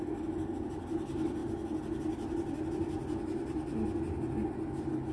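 Pencil scratching on paper as it draws, over a steady low hum.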